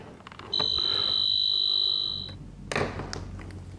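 Two-pole voltage tester sounding a steady high-pitched beep for about two seconds while its probes touch a terminal of the switched-off lamp: it is signalling live voltage where there should be none, the hazard of this switch wiring. A few faint clicks or taps follow.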